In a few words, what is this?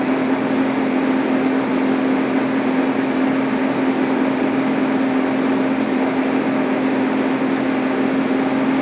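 diesel locomotive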